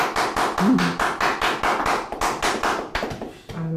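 Hands clapping in a quick, even rhythm of about five claps a second, stopping shortly before the end, with a brief voice sound about a second in.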